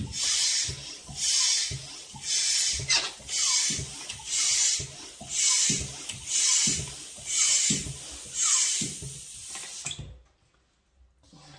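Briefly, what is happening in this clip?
Hand balloon pump inflating a long modelling balloon.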